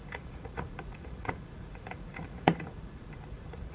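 Light, irregular clicks and ticks of a small screwdriver working on screws in a soldering station's housing, with one sharper click a little past halfway.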